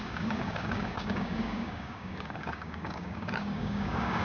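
Electric-hydraulic two-post car lift running as it raises the Mitsubishi Pajero, a steady low motor-and-pump hum with a few sharp clicks.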